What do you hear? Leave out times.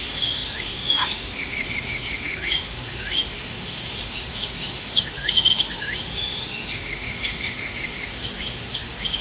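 A steady high-pitched insect drone.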